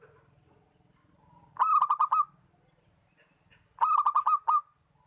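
Zebra dove (perkutut) cooing: two quick phrases of about five rapid staccato coos each, the first about one and a half seconds in and the second about three and a half seconds in.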